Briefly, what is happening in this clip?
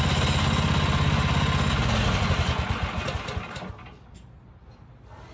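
Woodland Mills HM126 bandsaw mill's gas engine running steadily as the blade cuts through an ash log.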